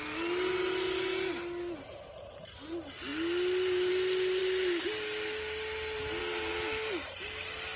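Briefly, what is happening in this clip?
Huina 1594 RC excavator's electric motors whining in repeated stop-start strokes as the boom, arm and bucket move, the whine stepping between a higher and a lower pitch.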